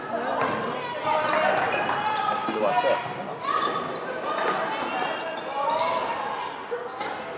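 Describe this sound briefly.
Sounds of an indoor floorball game: players calling and shouting to each other across the court, with sharp clicks and knocks of sticks and ball on the court.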